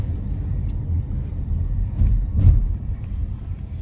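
Low, steady rumble of road and engine noise inside a moving car's cabin, with a brief knock about two and a half seconds in.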